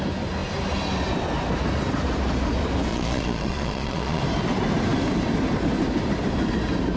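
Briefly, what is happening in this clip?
Freight cars of a CSX manifest train (tank cars, boxcars, lumber flatcars) rolling past on steel wheels: a loud, steady rumble with clickety-clack from the rail joints.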